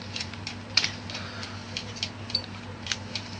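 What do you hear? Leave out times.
Screwdriver driving screws into a Philips hair dryer's plastic fan housing: faint, irregular small clicks and scrapes over a steady low hum.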